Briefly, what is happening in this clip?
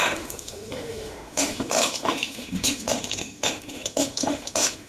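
A metal spoon scraping and knocking against an aluminium kadai as cashews are stirred and fried in ghee.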